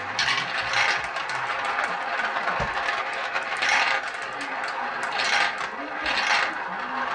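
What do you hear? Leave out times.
Glass marbles rolling round and dropping through the plastic funnels of a Galt marble run: a continuous rolling rattle with frequent clicks as they knock together and fall into the base.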